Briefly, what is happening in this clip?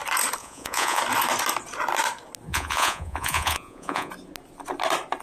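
Pencils and small plastic stationery pieces clicking and clattering as they are set into a hard plastic pencil case: a steady run of short taps and clacks.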